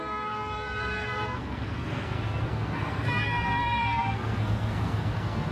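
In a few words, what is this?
car horn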